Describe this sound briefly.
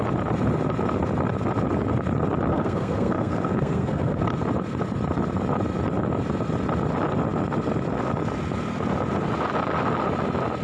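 Motorcycle riding along a road, heard from a helmet-mounted camera: a steady rush of engine, road and wind noise with a faint steady whine.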